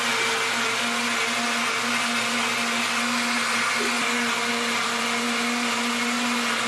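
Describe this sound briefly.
Electric countertop blender running steadily at one speed with a steady hum, blending used cooking oil and dissolved caustic soda into a creamy soap batter.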